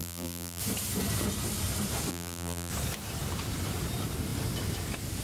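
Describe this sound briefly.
Davenport 900 mm-gauge steam locomotive working past close by.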